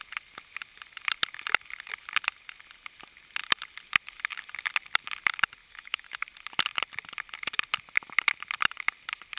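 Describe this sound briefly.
Rain, with drops striking the camera's housing in a dense, irregular run of sharp ticks over a steady hiss.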